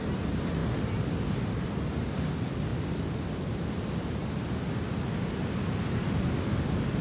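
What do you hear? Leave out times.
Lake Superior surf breaking on a sand beach.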